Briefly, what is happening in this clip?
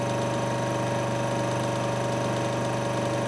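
Hatlapa L20 electric-motor-driven piston air compressor running steadily, pumping air into its receiver.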